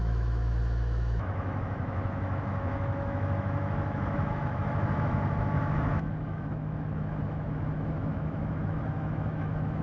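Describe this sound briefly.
Heavy vehicle engine running steadily, a low hum with a few steady higher tones.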